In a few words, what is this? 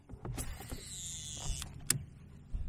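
fishing reel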